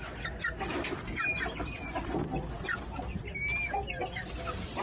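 Hens clucking with many short, scattered calls and chirps, as a flock feeds on scattered food.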